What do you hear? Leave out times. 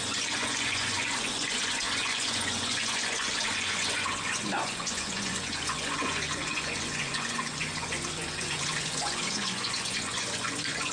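Kitchen faucet running steadily into a sink, the stream splashing in the basin.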